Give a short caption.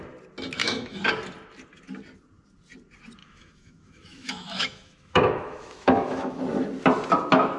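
Steel parts scraping and clinking as a bolt and sensor bracket are worked into place by hand on a Cat 259D skid steer's bucket linkage. The sounds come in irregular bursts.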